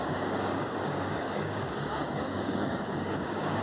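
Sea waves breaking and washing up the sand: a steady, rushing surf noise.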